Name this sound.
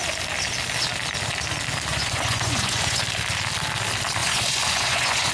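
frying oil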